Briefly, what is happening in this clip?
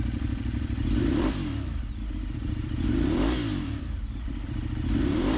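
2012 Ducati 848 Evo's L-twin engine idling through a Termignoni exhaust.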